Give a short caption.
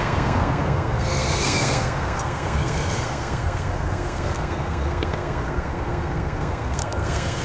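Outdoor evening ambience: a steady low rumble.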